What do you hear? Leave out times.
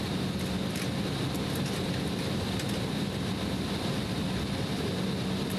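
Cabin noise inside an Embraer E190 jet airliner taxiing, its GE CF34 turbofan engines running steadily at taxi power. Through it runs a steady low hum, with a faint high whine above.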